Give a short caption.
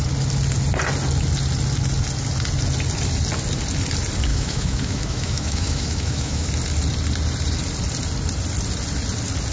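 A ribeye steak sizzling in a skillet of butter and sausage drippings on a propane camp stove: a steady crackling fry.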